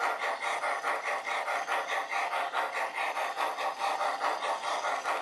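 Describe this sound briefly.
MTH O-gauge Climax model steam locomotive's onboard sound system.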